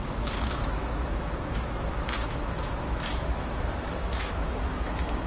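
Light, scattered clicks and ticks, about eight of them, as a small dog noses and mouths a plastic ball, over a low steady hum.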